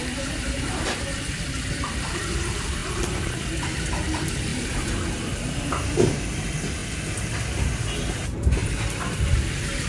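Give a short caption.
Cats eating rice and fish from a ceramic plate.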